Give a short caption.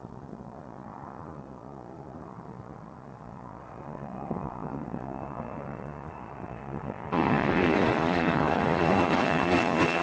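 AV-8B Harrier II jet noise across several cuts. First it is a distant, quieter jet sound.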